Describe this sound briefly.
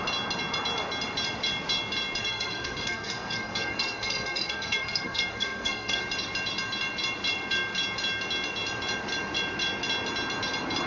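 NZR DA class diesel-electric locomotive, with its two-stroke EMD engine, running as it approaches hauling a passenger train.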